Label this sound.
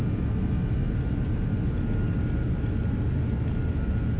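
jet engine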